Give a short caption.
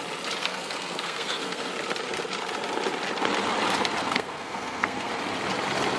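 Dry puppy kibble pouring from its bag into a plastic pet-food storage vault.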